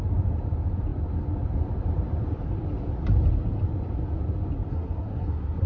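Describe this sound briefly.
Steady low rumble of road and engine noise heard from inside a minivan driving along a highway.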